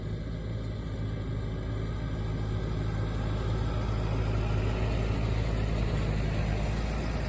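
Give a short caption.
John Deere 5100M tractor's diesel engine and John Deere 550M round baler running steadily while baling a large windrow.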